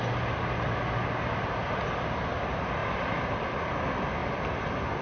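Steady rumble of vehicles on the interstate, with a low engine hum that fades out about a second in.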